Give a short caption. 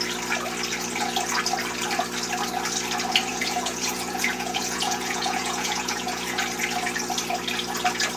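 Aquarium filter running: a steady trickle of water with constant fine bubbling and dripping ticks, over a low, steady electric hum.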